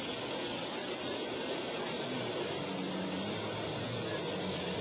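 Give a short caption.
Gas-turbine motorcycle engine running with the bike standing still.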